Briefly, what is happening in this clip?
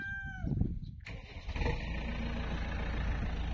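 A rooster finishes crowing.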